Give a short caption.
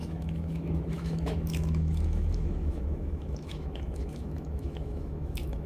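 Close-miked chewing and biting of peeled hard-boiled egg, with sharp mouth clicks and smacks scattered through; a low steady hum underneath.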